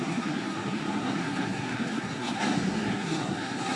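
Twin-turbo 427 small-block Chevy V8 in a 1929 Ford Model A pickup running at low revs as the truck creeps forward, a steady engine sound that swells slightly about two and a half seconds in and again near the end.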